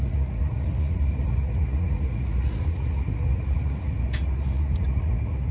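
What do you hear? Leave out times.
Steady low rumble of a passenger train running at speed, heard from inside the carriage.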